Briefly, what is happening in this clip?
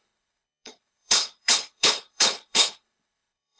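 Ball-peen hammer striking the main bearing caps of a Ford 200 cubic inch inline-six block.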